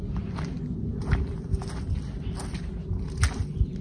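Footsteps of a person walking, a series of short scuffing steps across a concrete driveway and onto dry, leaf-strewn grass.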